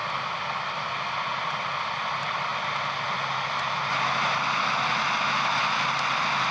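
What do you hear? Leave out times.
John Deere 6R-series tractor running under load as it pulls a muck spreader whose spinning spreading mechanism throws slurry out in a steady, rushing spray.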